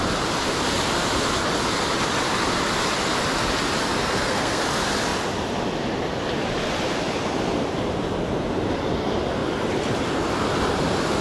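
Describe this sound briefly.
Ocean surf breaking and washing up a sandy beach, a steady rushing wash, with wind on the microphone.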